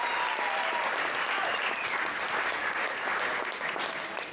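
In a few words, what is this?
applause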